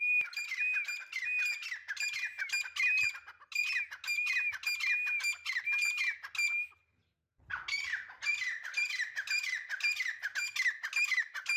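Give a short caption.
Grey francolins calling.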